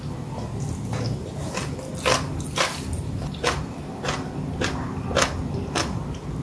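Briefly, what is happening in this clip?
A person chewing a mouthful of stir-fried egg noodles, faint.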